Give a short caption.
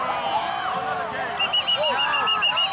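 Several people shouting over one another.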